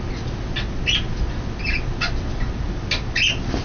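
A few short, high chirps from a small bird, scattered through the seconds, over soft rustling of linen fabric being handled.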